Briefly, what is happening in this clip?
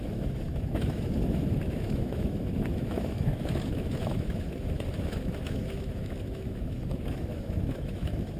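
Wind buffeting a helmet-mounted camera's microphone as a mountain bike rides downhill on a dirt trail, a steady low rumble, with scattered clicks and rattles from the bike jolting over roots and rocks.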